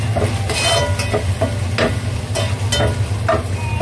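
Minced pork frying in a pan on a gas stove, sizzling over a steady low hum. A spatula scrapes and knocks against the pan about seven times as the food is stirred. The sharpest knock comes near the end.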